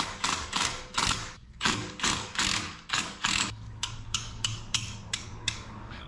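Hand ratchet clicking in quick back-and-forth strokes as it backs off the 15 mm nuts holding the turbo to the exhaust manifold. The strokes come about three a second, then turn faster and lighter from about three and a half seconds in.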